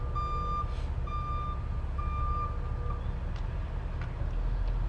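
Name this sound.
reversing alarm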